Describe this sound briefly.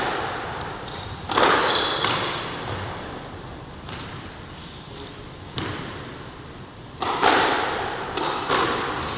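Squash ball being struck by rackets and smacking off the walls of an enclosed court, each hit echoing.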